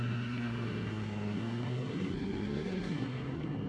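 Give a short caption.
Pontiac G8's engine and exhaust heard from beside the moving car, running steadily.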